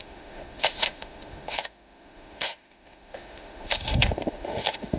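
Airsoft guns firing plastic BBs: a string of about six sharp, separate pops spread irregularly over a few seconds. A brief low rumble comes around four seconds in.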